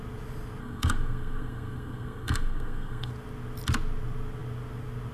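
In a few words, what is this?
computer keyboard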